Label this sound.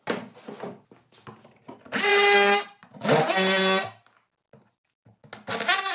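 oscillating tool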